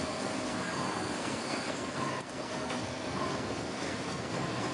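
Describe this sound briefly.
Metal lathe running with a steel compressor crankshaft spinning between its chuck and tailstock: a steady mechanical noise with a faint steady tone.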